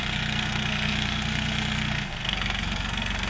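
John Deere 5036 EN tractor's three-cylinder diesel engine running steadily under load while pulling a tillage implement through the soil. Its note dips briefly about two seconds in, then steadies.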